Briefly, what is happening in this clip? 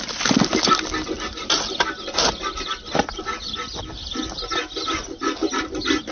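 Digging in stony ground with a pickaxe and a shovel: irregular strikes and scrapes of steel blades into earth and stones, with shovelled dirt and rocks tipped into a wheelbarrow.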